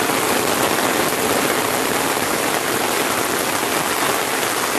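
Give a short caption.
Heavy rain falling steadily on an umbrella held overhead and on a wet paved lane, a constant even hiss of dense drops.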